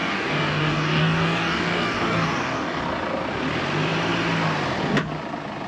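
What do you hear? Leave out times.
Jeep Wrangler engine working at low speed as it crawls up a rutted, muddy trail, its note swelling and easing off a few times under the noise of tyres on dirt.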